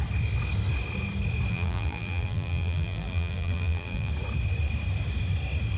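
Insects trilling steadily at two high pitches, over a low rumble, with a couple of faint clicks about a second and one and a half seconds in.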